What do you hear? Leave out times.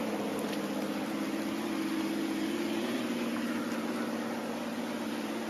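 Scale RC Jeep Wrangler crawler's electric motor and geared drivetrain whining steadily.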